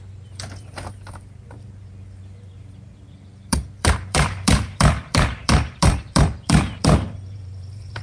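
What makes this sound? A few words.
hammer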